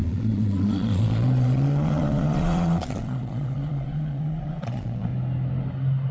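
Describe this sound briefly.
Aston Martin Vantage racing car's twin-turbo 4.0-litre V8 running hard, its note rising as it accelerates.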